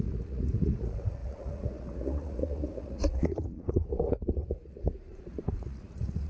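Muffled water sloshing and gurgling picked up by a GoPro dipped into a crowded trout raceway, with many small irregular knocks against the camera housing and one sharper knock about three seconds in.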